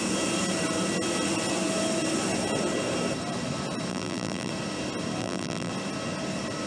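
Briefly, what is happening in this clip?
Jet airliner turbines running on the airport apron.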